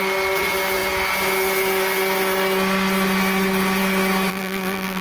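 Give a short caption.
Bauer electric random orbital sander running against the steel mower deck, sanding off rust and old paint with a steady motor hum and rubbing.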